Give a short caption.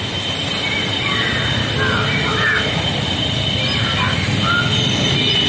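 Outdoor ambience of birds calling in short, scattered calls, over a low rumble.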